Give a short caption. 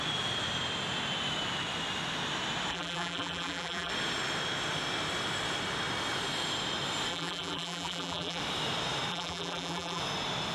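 Blue Angels F/A-18 Hornet jet engines (General Electric F404 turbofans) running steadily with a loud rush and a high-pitched whine that wavers slowly.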